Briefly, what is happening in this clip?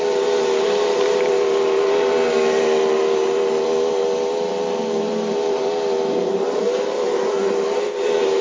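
A 32-inch commercial stand-on mower's engine running steadily under load while mowing thick grass.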